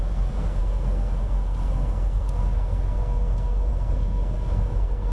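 Steady low rumble of a vehicle's engine and road noise heard from inside the cab while cruising at highway speed, with a faint steady whine above it.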